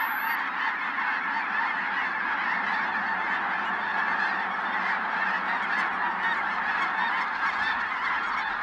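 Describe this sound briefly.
A large flock of Ross's geese calling all at once: a dense, unbroken din of high honks.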